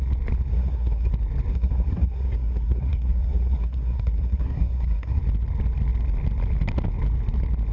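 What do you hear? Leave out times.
Wind buffeting the microphone of a camera on a bicycle rolling along a paved mountain road: a loud, steady low rumble with road noise.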